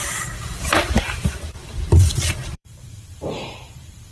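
Hand slapping and pressing a lump of slime on a tabletop: wet squishing with two sharp slaps, the louder one about two seconds in, then the sound cuts off abruptly.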